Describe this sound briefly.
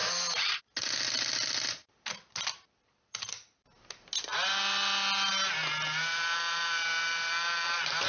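Film camera mechanism sounds: a string of shutter clicks and short rasping film-advance strokes.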